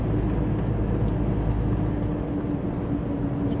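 Scania 113 truck's diesel engine running on the highway, heard from inside the cab as a steady drone with a low hum and road noise; the deepest rumble eases slightly a little past halfway.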